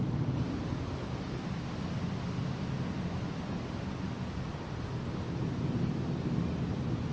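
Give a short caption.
The four jet engines of a Boeing 747-400 freighter climbing high overhead.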